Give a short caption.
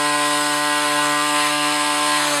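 O.S. GT33 33cc single-cylinder two-stroke gasoline engine with an 18x8 propeller, hand-started by flipping the prop.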